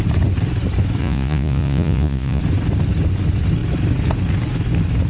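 Royal Enfield Himalayan's single-cylinder engine running steadily as the sidecar outfit is ridden, a continuous low rumble with a faint rush of wind and road noise.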